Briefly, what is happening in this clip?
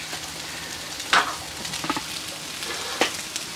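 Sliced sausage and onion frying in oil in a pan: a steady sizzle.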